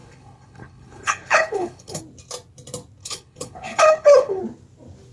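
A dog whining and yelping: two loud cries that slide down in pitch, about one and a half seconds in and again near the end, with short yips between them. A faint steady low hum from the running ceiling fan lies underneath.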